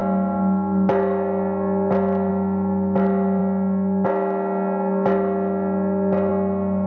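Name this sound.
church bell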